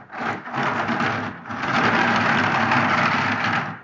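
Large 3D-printed tank turret being spun round by hand on its homemade large bearing: a continuous rough rolling rumble, the bearing running far from smooth. The rumble dips briefly twice in the first two seconds, then runs steadily.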